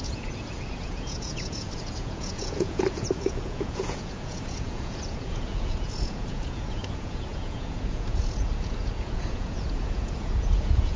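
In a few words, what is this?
insects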